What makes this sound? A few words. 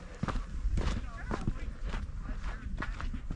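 footsteps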